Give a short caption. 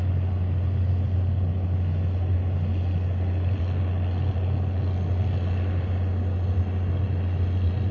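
Ford 8340 tractor's straight-piped diesel engine running steadily under load as it pulls a round baler through hay, a deep even exhaust note.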